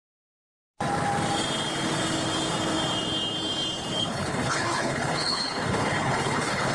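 Silence for about a second and a half, then busy road traffic starts abruptly: a steady din of engines and tyres, with vehicle horns honking several times.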